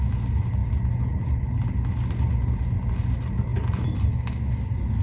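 Silent groove between two tracks of a vinyl LP on a record player: a steady low rumble and faint hiss, with a few small surface clicks about three and a half to four seconds in.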